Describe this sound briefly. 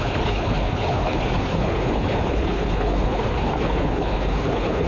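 Steady rumbling roar of aircraft engines and rushing air in flight, heard from inside an aircraft.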